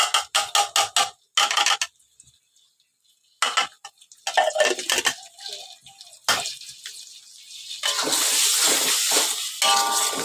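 A glass blender jar knocked several times in quick succession against an aluminium wok to empty out spice paste. Then a metal spoon clanks and scrapes in the wok while the paste sizzles in a little oil, and the wok rings under the spoon near the end.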